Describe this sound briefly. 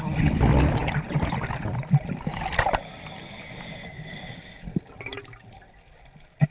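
Scuba regulator breathing underwater: repeated gurgling rushes of exhaust bubbles, one with each exhaled breath, with quieter pauses between breaths.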